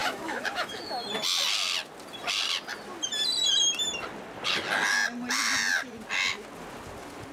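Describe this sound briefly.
Gulls calling with a series of loud, harsh cries.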